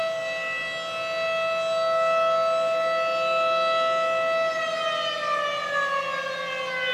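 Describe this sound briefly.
Federal Signal Model 7 mechanical civil defense siren sounding the attack signal.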